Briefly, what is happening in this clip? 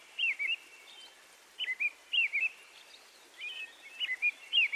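Mute swan cygnets peeping.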